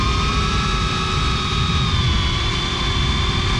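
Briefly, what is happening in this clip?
GEPRC FPV quadcopter's electric motors whining steadily, the pitch creeping upward.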